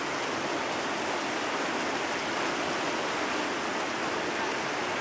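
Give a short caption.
River rapids rushing steadily: a constant, loud wash of fast whitewater.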